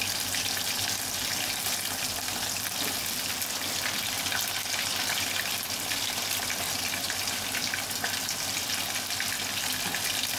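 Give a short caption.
Hot oil sizzling steadily as bone-in beef short ribs deep-fry in a small copper pot.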